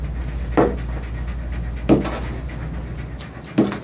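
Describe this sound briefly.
Dog panting steadily, with a few sharp clicks scattered through and a steady low hum underneath.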